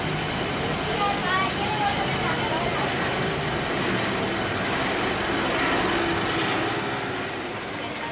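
Busy street ambience: steady traffic noise with scattered voices of passers-by.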